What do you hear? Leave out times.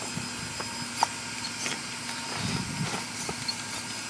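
Axial XR10 rock crawlers' small electric motors whining quietly as they creep over rocks, with occasional knocks as tyres and chassis bump against the stones.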